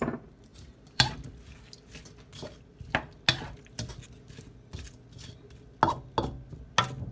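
Wooden utensil knocking and scraping against a wok as vegetables are stirred: a dozen or so irregular clacks.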